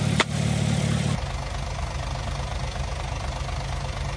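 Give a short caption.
Heavy-equipment diesel engines running, loud and steady.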